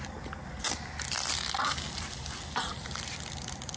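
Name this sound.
soda foam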